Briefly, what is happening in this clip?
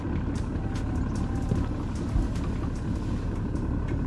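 Bass boat running at speed: the outboard motor drones steadily under heavy wind buffeting on the microphone.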